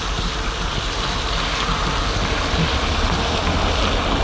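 Beef bacon sizzling steadily on a flat-top griddle, with a faint low hum underneath; the sizzle grows slightly louder near the end.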